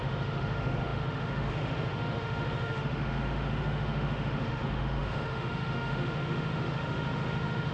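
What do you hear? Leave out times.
Heavy vehicle engine running steadily at a constant speed.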